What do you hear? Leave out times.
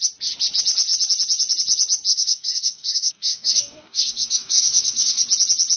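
Golden-headed cisticola (burung flamboyan) singing.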